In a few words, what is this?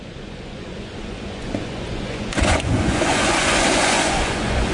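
rushing noise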